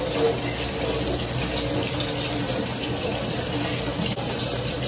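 Kitchen faucet running steadily into a stainless steel sink while potatoes are rinsed and rubbed clean by hand under the stream.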